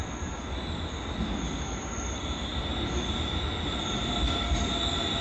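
Electric subway train coming into the station: a low rumble slowly growing louder, with thin high whining tones joining about halfway through.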